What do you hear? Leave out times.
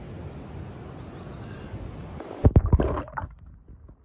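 Rushing water of a rocky creek, a steady splashing rush.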